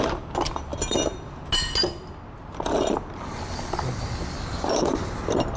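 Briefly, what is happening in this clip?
Loose steel bolts and hand tools clinking and rattling against each other and the engine's metal parts in irregular bursts, with quieter gaps between.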